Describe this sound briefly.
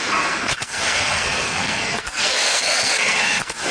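A nail gun firing nails into a pine frame.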